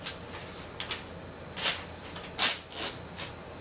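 Sheets of paper being handled on a table: a series of short rustles and flaps, the two loudest a little under a second apart around the middle.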